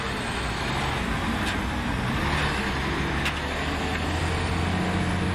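Diesel engine of a Volvo articulated dump truck running steadily as the loaded truck drives over rough ground, with a few light knocks about two seconds apart.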